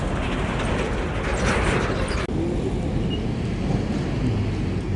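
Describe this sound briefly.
Diesel engines of XGMA pneumatic-tyred road rollers running as they roll over fresh asphalt, a steady low rumble.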